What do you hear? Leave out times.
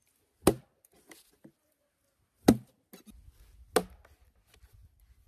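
Hatchet striking a log over and over as the log is split lengthwise: sharp knocks at irregular intervals, some in quick runs of several blows.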